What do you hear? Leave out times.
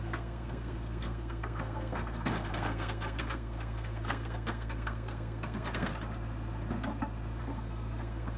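JCB 3DX backhoe loader's diesel engine running steadily while its backhoe bucket digs into broken rock, with several bursts of rock scraping and clattering against the steel bucket.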